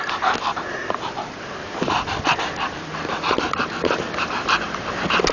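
Springer spaniel panting close up while mouthing a soccer ball, with irregular scratches and taps of its teeth and paws on the ball.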